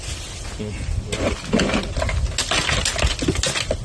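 Ice cubes crunching and clinking as hands scoop and pack them over a hog carcass in a plastic cooler: quiet at first, then a quick, irregular run of sharp clattering from about one and a half seconds in.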